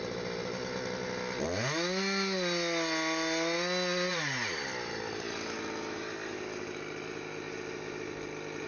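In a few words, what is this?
chainsaw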